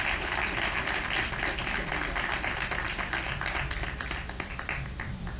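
Audience applauding: many hands clapping at once, thinning out and fading near the end.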